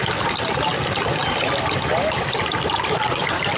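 Shallow water trickling at the muddy edge of a flooded rice paddy, as a steady noisy wash, with a few faint short chirps.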